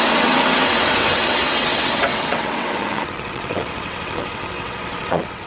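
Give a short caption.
Wood-Mizer LT40 band sawmill running at speed.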